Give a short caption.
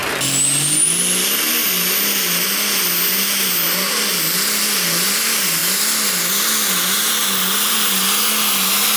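Dodge Ram pickup's diesel engine pulling a weight sled at full throttle, its pitch held high and wavering quickly up and down.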